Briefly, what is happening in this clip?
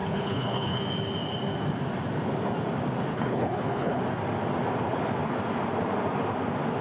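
Train running with a steady running noise.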